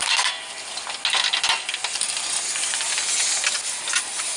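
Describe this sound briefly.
MIG welding the Dana 44's nodular-iron inner C knuckle to the axle tube with mild-steel wire: the arc crackles and sizzles in stop-start runs, spatter popping sharply, with short pauses between beads.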